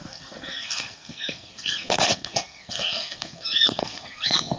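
Parrots calling: a busy run of short calls that bend up or down in pitch, several in quick succession. Several loud, sharp clicks cut through, the loudest a close pair about two seconds in.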